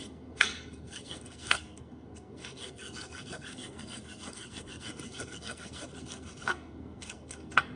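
Vegetable peeler scraping strips off a raw carrot in quick, repeated rasping strokes, with a few sharper clicks.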